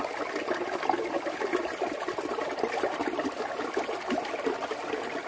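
Shallow forest stream babbling and trickling over rocks: a steady running-water sound with many small splashes.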